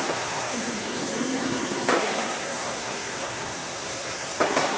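Electric Vintage Trans-Am RC cars racing on a carpet track: high-pitched motor and gear whine sliding up and down in pitch as the cars speed up and slow, over a steady hiss. Three short sharp knocks stand out, at the very start, about one and a half seconds in, and near the end.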